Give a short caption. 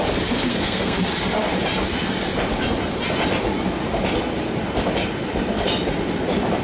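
A small industrial steam tank locomotive and its train of coaches and a wagon running past.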